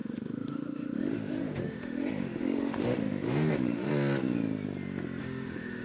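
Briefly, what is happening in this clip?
Motorcycle engine idling.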